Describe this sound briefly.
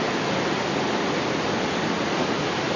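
Mountain-stream waterfall pouring over rocks into a pool: a loud, steady rush of white water with no change throughout.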